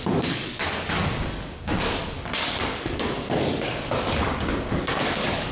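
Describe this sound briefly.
Sparring strikes.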